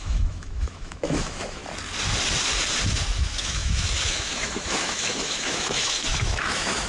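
Cut branches being dragged through dry leaf litter and brush: a rustling, scraping swish with twigs cracking, heaviest from about two seconds in until just before the end.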